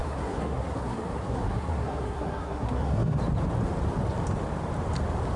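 Low, steady outdoor rumble on a handheld camera's microphone, with a brief louder low swell about two and a half seconds in and a few faint ticks.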